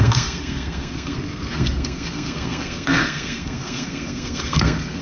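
Kitchen clatter during fish filleting: three sharp knocks of a knife or utensil against a cutting board or dish. The first, a third of half a second in, is the loudest; the others come about two and a half and four and a half seconds in.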